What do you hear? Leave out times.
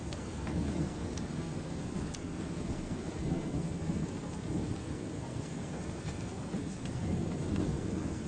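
A long roll of thunder over steady rain.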